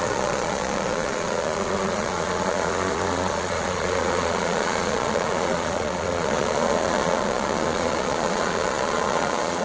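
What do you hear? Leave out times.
Let L-410 twin-turboprop's engines and propellers running steadily as the aircraft taxis and turns around at the top of the runway before takeoff.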